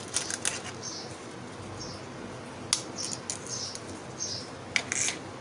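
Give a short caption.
A crisp masala khakhra (thin roasted flatbread) cracking and crackling as it is snapped by hand, its brittleness showing how crisp it is.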